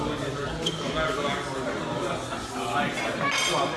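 Restaurant table clatter: cutlery and dishes clinking, with low chatter under it and a louder clink of tableware a little before the end.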